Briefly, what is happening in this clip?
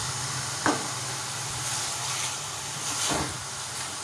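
White maash (urad) dal sizzling in hot oil in a non-stick pan as it is fried and stirred with a spatula, with a few sharp scrapes and taps of the spatula against the pan.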